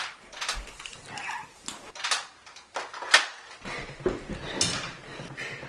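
Sharp plastic clacks of a toy pump-action foam-dart blaster being racked, a handful of them spread over several seconds, with a low rumble of movement in the second half.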